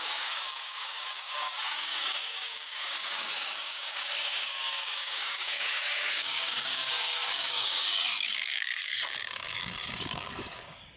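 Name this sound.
angle grinder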